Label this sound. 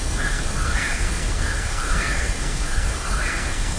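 whip-poor-will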